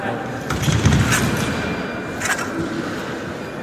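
Indistinct background voices echoing in a large sports hall, with a few sharp clicks or knocks, one about a second in and another around two and a half seconds.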